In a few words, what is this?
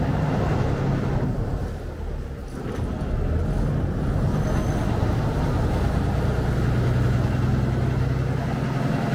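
boat engine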